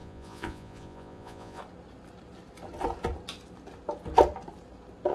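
Chopped onions, garlic, hot pepper, thyme and scallions dropping from a glass bowl into an empty plastic blender jar: a scatter of light knocks and thuds, coming thicker in the second half, the loudest just before four and a half seconds in.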